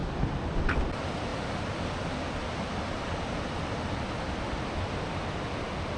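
Steady rushing noise of running water, with a brief high-pitched squeak about a second in.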